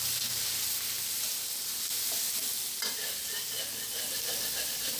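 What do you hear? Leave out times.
Sliced bamboo shoots being stir-fried with minced pork and egg in a stainless steel wok: a steady sizzle, with a metal spatula scraping and clinking against the wok.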